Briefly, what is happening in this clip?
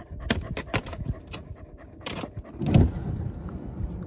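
Dog panting close by, with scattered clicks and a few louder thumps and scrapes.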